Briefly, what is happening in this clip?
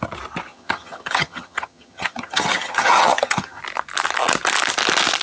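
Pusheen blind box being opened: the cardboard box gives scattered taps, scrapes and a little tearing.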